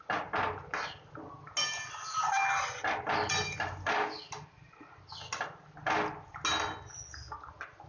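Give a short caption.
Metal spatula scraping and clinking against a metal kadai as a thick fish curry is stirred, in repeated strokes at irregular intervals, some with a brief metallic ring.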